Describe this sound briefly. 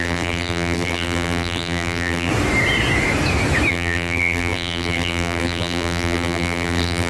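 Whitewater of the Athabasca River rushing steadily through a narrow rock canyon, with small birds chirping again and again over the water.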